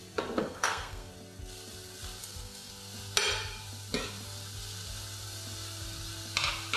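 Sliced vegetables, with mushrooms just added, sizzling as they are stir-fried in a hot frying pan. There are sharp clacks against the pan a few times, in small clusters near the start, in the middle and near the end.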